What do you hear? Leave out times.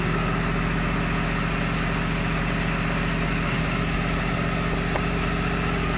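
2014 Yamaha YZF-R1 Crossplane's inline-four engine firing up and settling into a steady idle.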